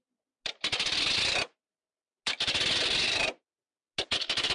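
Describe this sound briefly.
Small magnetic balls in a sheet clicking and rattling against each other as rows are peeled up and snapped back down.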